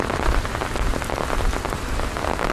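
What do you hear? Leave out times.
Steady rain falling on a wet street and pavement, with many sharp, close raindrop ticks.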